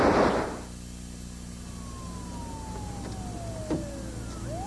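A rush of water noise cuts off under a second in; then an ambulance siren wails, its pitch sliding slowly down and then sweeping back up near the end, over a low steady engine hum.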